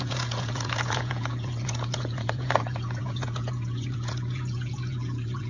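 Aquarium water trickling over a steady low hum, with scattered light clicks from plastic coral bags being handled. One sharper click comes a little before the middle.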